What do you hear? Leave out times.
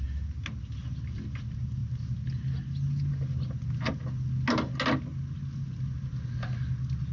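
Scattered light metallic clinks and taps of bolts, washers and a steel mounting bracket being handled while a truck intercooler is bolted in by hand, over a steady low hum.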